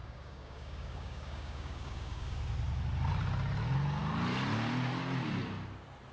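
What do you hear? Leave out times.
Brabus-tuned Mercedes-Benz G550 4x4²'s 4.0-litre twin-turbo V8 accelerating away.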